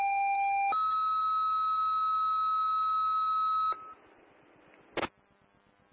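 Two-tone sequential pager alert sent over a fire dispatch radio channel: a lower steady tone for about a second, then a higher tone held for about three seconds, paging out the fire investigators. A short burst of radio squelch noise follows about a second after the tones stop.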